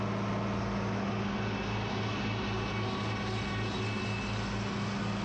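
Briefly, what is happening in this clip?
Engine running steadily at constant speed, a low even drone.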